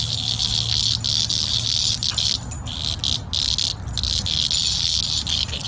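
Insects chirring outdoors: a dense, high-pitched buzz broken by a few short pauses, over a low rumble.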